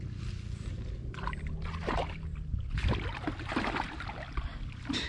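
Shallow water sloshing and splashing in a string of irregular splashes from about a second in, over a low background rumble.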